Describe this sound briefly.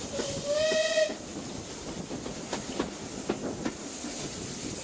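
Steam-hauled train running, wheels clicking over the rail joints with a rush of wind at an open carriage window.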